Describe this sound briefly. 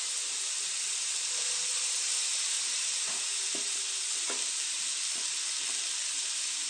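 Cubes of raw pork neck searing in a preheated cast-iron kazan: a steady, loud frying sizzle. It grows gradually louder as more pieces are dropped in, with a few faint clicks among it.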